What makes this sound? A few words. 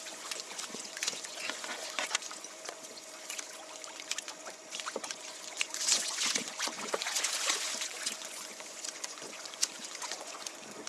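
water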